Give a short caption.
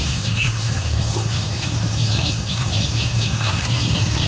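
Soft rustling and scattered small clicks of dry straw as a cow is fed by hand.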